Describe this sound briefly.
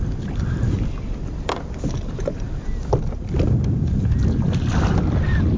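Wind buffeting the microphone on a kayak at sea, a steady low rumble, with water lapping against the hull and a few short sharp clicks.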